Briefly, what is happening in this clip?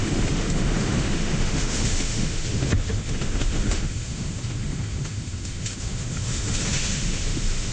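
Wind rushing over the microphone with the rumble and clatter of a mountain bike descending a rough dirt singletrack: tyres on dirt and frequent small rattles from the bike.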